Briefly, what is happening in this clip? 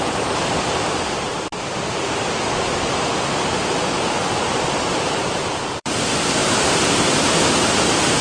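Steady rush of a waterfall.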